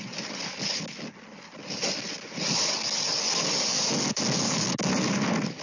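Gusty tropical-storm wind buffeting the nest camera's microphone, with a rushing noise that gets louder and stays strong from about two and a half seconds in.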